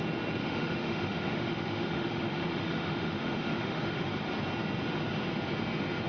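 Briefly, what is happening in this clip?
Steady drone of jet engines and rushing air inside the cabin of a Boeing 777-300ER on final approach, with several steady whining tones running through it. The engines are GE90-115Bs.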